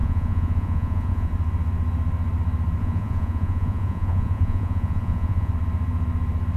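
A steady low hum with a faint, even whine above it, and a few soft knocks about four to four and a half seconds in as a metal laryngoscope blade is handled.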